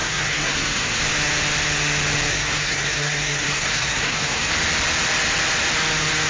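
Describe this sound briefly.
Heavy wind roar on the microphone of a camera riding on a sport motorcycle at road speed, with the bike's engine droning steadily underneath.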